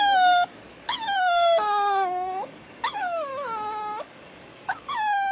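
Pomeranian whining in long, drawn-out cries, four in a row, each starting high and sliding down in pitch.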